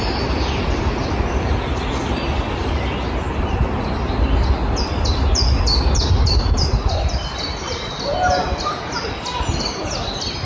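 A small songbird singing a run of quick, high, repeated down-slurred notes, about three a second, starting about halfway through, over a steady low outdoor rumble.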